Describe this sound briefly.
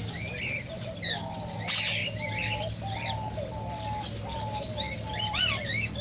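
A flock of cockatiels chirping and squawking in a busy, overlapping chorus.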